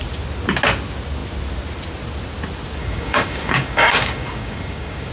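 A few sharp clicks: two about half a second in, then three more about three and a half seconds in, over a low steady background.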